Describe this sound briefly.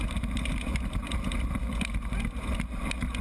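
Mountain bike ridden fast over a rough dirt trail, recorded on a GoPro: steady wind rumble on the microphone with constant rattling and knocks from the bike and camera mount over bumps.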